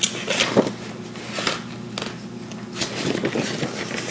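Pages of a paper picture book being handled and flipped: a few faint, scattered paper rustles and flicks.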